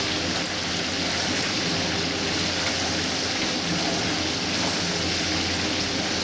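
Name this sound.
deep frying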